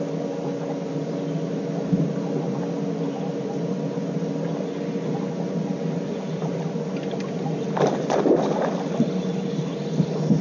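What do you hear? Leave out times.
Steady hum of a bass boat's electric motor, most likely the bow trolling motor holding position, while a smallmouth bass is hooked and fought.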